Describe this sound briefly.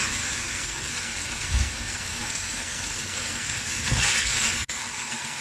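Stir-fried chicken and mushrooms still sizzling in the hot wok, a steady hiss, with a few clicks and knocks as the red spatula scoops the food onto the plate.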